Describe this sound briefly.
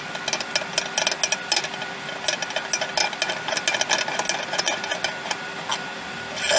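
Screwdriver backing out the small screws of a laser head's cover plate: a run of light, irregular clicks and scraping ticks.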